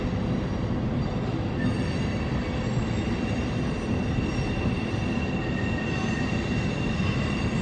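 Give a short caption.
Empty tank cars of a freight oil unit train rolling past: steady rolling noise topped by high-pitched wheel squeal, several held squealing tones at once.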